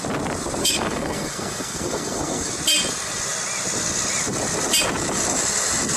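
Huddig 1260B backhoe loader's engine running as the machine drives slowly past, with a short high beep repeating about every two seconds.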